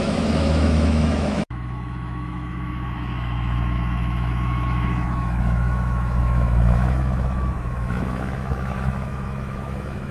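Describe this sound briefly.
Tractor diesel engine working under load, hauling a fully loaded soil trolley.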